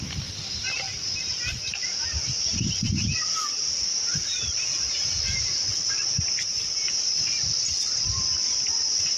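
Steady high-pitched insect chirring, with scattered short bird chirps over it and a few low thumps about two and a half seconds in.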